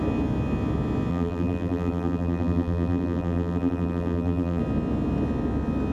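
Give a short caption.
Airbus A319's jet engines at take-off thrust, heard inside the cabin over the wing during lift-off and initial climb. A steady, loud, low roar runs with thin steady whining tones above it.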